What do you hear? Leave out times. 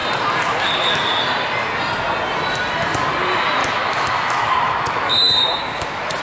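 Steady din of a large hall full of volleyball courts: many overlapping voices, with repeated sharp thuds of volleyballs being hit and bouncing, and a few short high squeaks.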